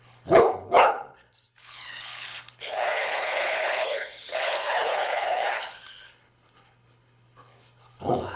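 Dog barking: two sharp barks half a second apart near the start and two more near the end. Between them is a noisy sound lasting about four seconds, broken briefly midway.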